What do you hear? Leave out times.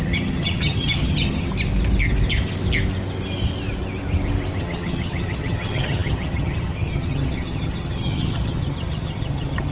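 Small birds chirping and calling repeatedly outdoors, over a steady low hum.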